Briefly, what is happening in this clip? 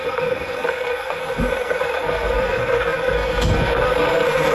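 ASCOT 1500 W stainless steel electric kettle heating water as it comes to the boil: a steady hissing rumble that grows gradually louder.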